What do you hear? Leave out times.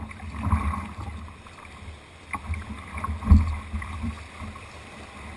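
Kayak running brown whitewater rapids: rushing water and splashing, with irregular low thumps of water striking the boat and camera.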